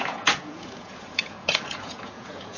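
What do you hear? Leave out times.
Small plastic and metal parts of a handheld device being handled by hand.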